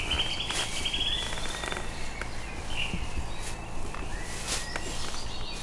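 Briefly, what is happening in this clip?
Woodland ambience: small birds chirping.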